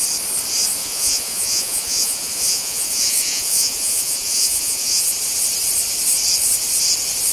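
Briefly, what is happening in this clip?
Insects chirping in a dense, fast-pulsing high-pitched chorus that runs on without a break.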